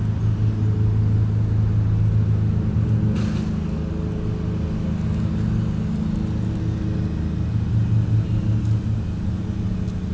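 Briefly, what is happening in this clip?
Riding lawn mower engines running steadily while cutting grass.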